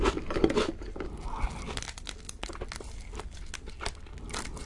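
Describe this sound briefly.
Close-miked crunching and chewing of gim bugak, crisp fried laver-seaweed chips, eaten with mouthfuls of rice and soy-sauce marinated crab; dense crackling bites run throughout.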